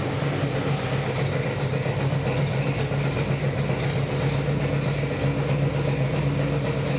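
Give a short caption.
Carbureted 501-cubic-inch Ford big-block V8, a 460 stroker, running steadily on an engine dynamometer at about 1,000 rpm.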